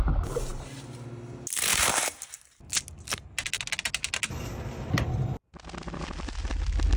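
Small hard candies clicking down onto a metal freeze-dryer tray in a quick run of sharp clicks, after a brief swish. A single knock follows, and a low rumble builds near the end.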